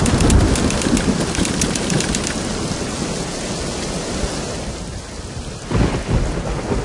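Heavy rain with rolling thunder, crackling for the first couple of seconds, with a low rumble swelling up about six seconds in and again near the end.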